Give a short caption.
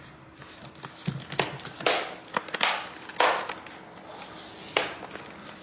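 Plastic bottom cover of a Lenovo IdeaPad Flex 3i Chromebook pressed back onto the laptop, its retaining clips snapping into place one after another.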